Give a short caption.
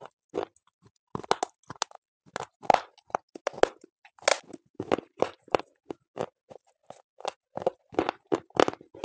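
A person biting off and chewing pieces of a fired clay pot. Dense, irregular crisp crunches follow one another closely.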